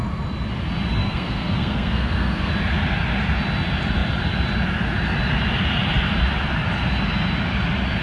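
Airliner on approach, its jet engines a steady distant rushing drone that grows a little louder about halfway through as the plane nears.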